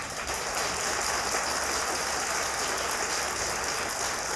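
Audience applauding steadily in an arena.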